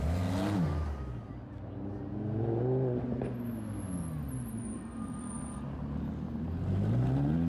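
Sports cars accelerating away one after another. The loudest is an Audi R8 passing close by, its engine note climbing as it accelerates and then dropping away near the end.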